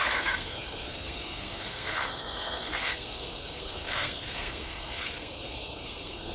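Garden sprinkler spraying a fine mist of water: a steady hiss with louder swishes every second or so.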